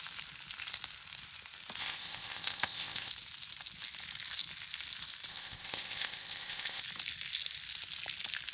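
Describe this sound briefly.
Bone-in ribs sizzling on a griddle plate over a wood campfire, a steady frying hiss with scattered small pops.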